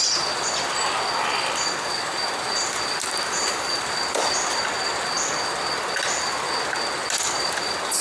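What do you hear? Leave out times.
Insects, crickets, trilling steadily in a fast, even pulse throughout.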